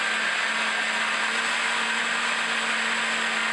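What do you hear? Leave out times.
Cleanblend 3-horsepower blender switched on with a click.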